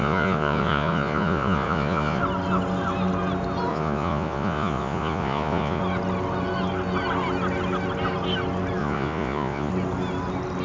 Cais da Estiva, Porto, Portugal - Cais da Estiva, Porto
Cais da Estiva, Porto. Mapa Sonoro do Rio Douro. Ribeira, Porto, Portugal. Douro River Sound Map
July 2011